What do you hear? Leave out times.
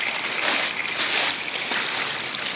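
Steady trickle of water running from a PVC feed pipe into a pea-gravel aquaponics grow bed, fed by the system's pump.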